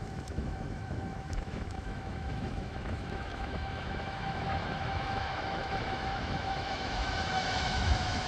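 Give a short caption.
Air Canada Boeing 787 jet engines at take-off power as the airliner rolls down the runway and climbs away. A steady whine slowly falls in pitch as it passes.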